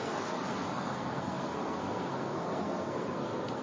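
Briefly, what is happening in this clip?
Steady road traffic noise, an even rumble of passing vehicles.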